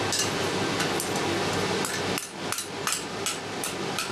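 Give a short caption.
Blacksmith's hand hammer striking a red-hot iron bar on an anvil in runs of quick blows.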